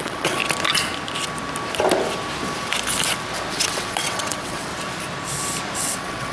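Handling noise at a desk: a few small clicks, a soft scuff about two seconds in and a sharp tap a little after four seconds, as a wooden picture frame and a paper note are shifted and the camera is moved.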